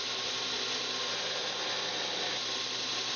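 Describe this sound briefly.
Belt grinder running while a hardened San-Mai Damascus steel knife blade is ground against the belt: a steady grinding hiss with a high whine.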